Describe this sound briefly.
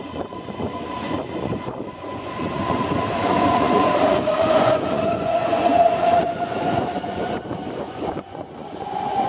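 Keisei AE-series Skyliner electric train pulling out of the station and picking up speed, its traction motor whine rising slowly in pitch over a steady rumble, with the wheels clicking over rail joints.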